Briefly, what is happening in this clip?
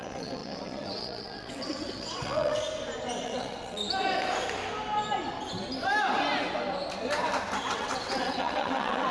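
A basketball being bounced on a hard court as players run the floor, with players' voices calling out, all echoing in a large gym hall.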